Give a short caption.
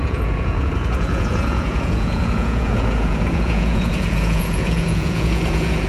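A World War II Stuart light tank's engine running steadily with a loud, low drone as the tank drives slowly past on its tracks.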